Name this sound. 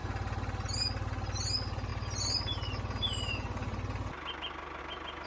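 tractor engine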